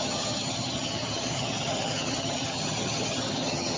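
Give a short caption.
Steady hiss and hum of a running Lumenis UltraPulse fractional CO2 laser and its treatment-room equipment during a resurfacing pass, with faint short beeps repeating at even intervals.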